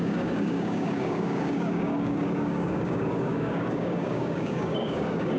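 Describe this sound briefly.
Dirt-track racing trucks' engines running loudly and steadily, with the pitch rising and falling here and there as they accelerate and back off.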